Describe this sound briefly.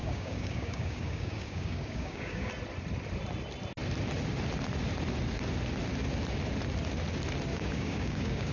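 Steady rain falling on wet paving, an even hiss scattered with fine drop ticks.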